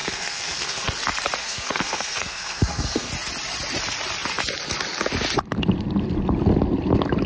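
Waterfall water splashing down a rock face close to the microphone: a steady rush dotted with many sharp spatters. About five and a half seconds in, the sound turns abruptly muffled and rumbling for a couple of seconds as the phone is moved and the microphone is buffeted.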